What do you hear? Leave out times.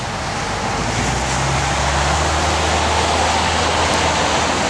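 Railway speeders (track motorcars) running along the rails.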